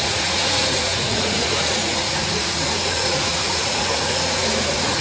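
Electric sheep-shearing handpiece running steadily with a hiss and buzz as it cuts the fleece off a lamb.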